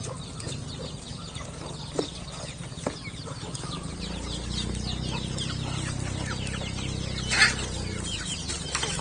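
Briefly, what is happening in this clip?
Bantam chickens clucking softly as they peck at feed.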